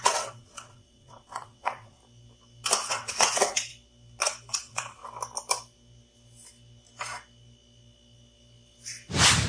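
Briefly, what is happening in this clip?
Dishes and utensils clattering as a plate and bowls are handled on a plastic serving tray: a string of sharp, irregular clicks and knocks.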